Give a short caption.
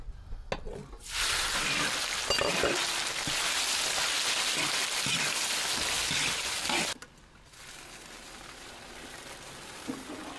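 Cubed pork belly sizzling in hot oil and caramelizing rock sugar in a large wok, stirred with a metal ladle.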